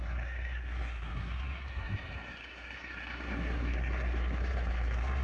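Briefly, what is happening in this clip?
Mahindra Bolero Camper pickup's four-cylinder diesel engine running as the truck drives slowly over rough dirt in two-wheel drive.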